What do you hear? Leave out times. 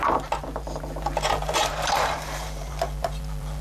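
Scattered small clicks and rattles of a Tanashin cassette deck mechanism being handled as a new rubber drive belt is threaded on, over a steady low hum.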